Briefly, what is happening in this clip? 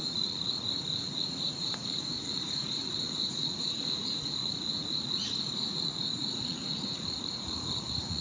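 An insect trilling steadily, one high, fast-pulsing note that goes on without a break.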